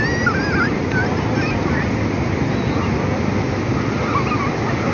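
Steady noise of ocean surf washing over a shallow beach, with wind on the microphone. Faint high-pitched cries of people playing in the water glide up and down over it, several in the first two seconds and a few more around four seconds in.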